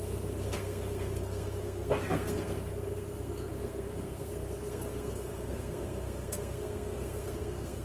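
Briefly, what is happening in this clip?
Inside the passenger car of a Kintetsu Urban Liner Plus electric express train as it comes to a stand at a platform: a steady low hum that slowly grows quieter.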